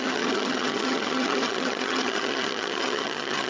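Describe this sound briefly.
Small engine running steadily, driving the tank transmission by chain.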